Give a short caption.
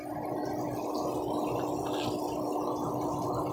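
Water gurgling and splashing in an aquaponics fish tank, with a steady low hum underneath.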